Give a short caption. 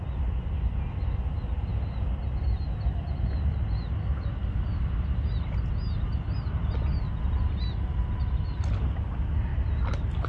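Steady low outdoor rumble, wind on the microphone.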